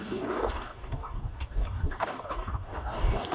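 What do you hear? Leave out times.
Water splashing and lapping around a small fishing boat. It opens with a short loud splash and goes on with scattered light knocks and clicks.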